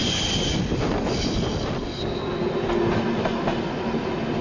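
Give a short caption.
A long freight train with a red electric locomotive passes close on a curve, its wheels clattering over the rail joints with a rising rumble.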